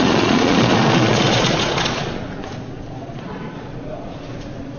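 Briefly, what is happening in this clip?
Domestic straight-stitch sewing machine stitching thin fabric, running in two bursts.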